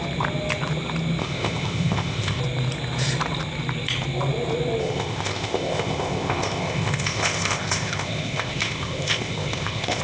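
A man chewing a mouthful of kebab close to a clip-on microphone, with small wet mouth clicks. Near the end come sharper crinkling clicks as the kebab's paper wrapper is handled.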